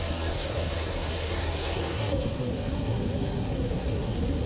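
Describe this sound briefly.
Jet engine of the Hellfire jet semi truck running loud and steady, heard from right underneath the truck.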